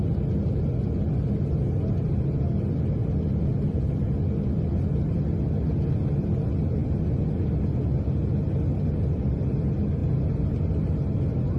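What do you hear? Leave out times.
Steady, loud rumble heard inside the cabin of a Boeing 777 in flight, with one Pratt & Whitney PW4000 engine blown apart and burning after an in-flight engine failure.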